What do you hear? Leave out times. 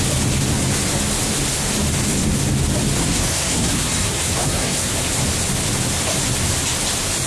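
Heavy rain falling steadily.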